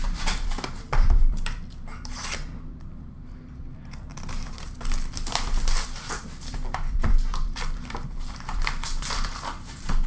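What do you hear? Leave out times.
Hockey card packs and boxes being handled and opened: crinkling and tearing of the wrappers, with a few sharp knocks as cards and boxes are set down.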